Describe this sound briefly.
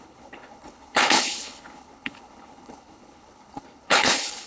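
Ridgid pneumatic nail gun firing about eleven sharp shots at irregular intervals, three in quick succession, driving nails into a 2x6 wooden window sill.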